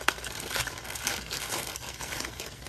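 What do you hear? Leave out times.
Plastic packaging crinkling and rustling as a vinyl figure is unwrapped from a plastic bag and bubble wrap, with scattered sharp crackles.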